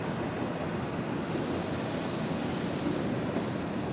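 Steady rain falling, an even hiss of noise with no distinct strikes, with the low rumble of a train moving away underneath.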